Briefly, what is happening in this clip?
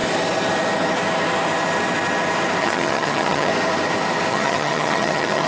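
Bell 206L4 LongRanger helicopter's turboshaft engine and rotor drive running in cruise flight, heard from inside the cockpit: a steady whine and hum made of several fixed tones over a constant rush.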